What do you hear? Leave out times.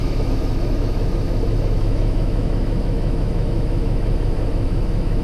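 Steady low rumble of a container truck's diesel engine and drivetrain heard from inside the cab as the truck rolls slowly, with a couple of faint clicks or rattles.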